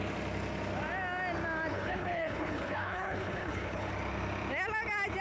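Tractor-driven paddy thresher running steadily while threshing wet paddy, its engine and drum making a continuous hum. People's voices call out over it a few times, loudest about four and a half seconds in.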